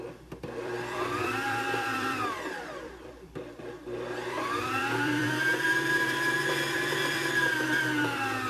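Electric stand mixer motor whining as it mixes flour into cake batter at low speed in short pulses, so the batter is not overbeaten. A brief run speeds up and winds down to a stop, then a second, longer run starts about three and a half seconds in, with its pitch dipping and rising again near the end.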